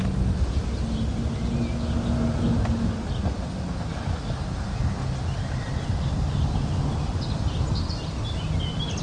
Drava River walk, Maribor, Slovenia - creaking tree and jetski
i stopped to record a creaking tree just above the riverside path, but the recording was quickly dominated by a jetskier flying back and forth and back and forth under the nearby bridge